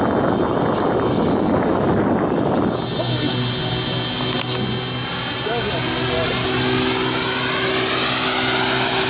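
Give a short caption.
Giant-scale electric RC biplane flying past, its electric motor and propeller whining.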